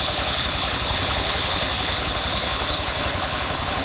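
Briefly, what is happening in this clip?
Sawmill band saw cutting a rain tree log: a steady high hiss over the constant hum of the machine.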